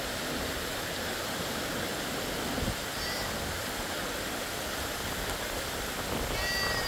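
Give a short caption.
Steady hiss of heavy rain, with two brief high-pitched cries.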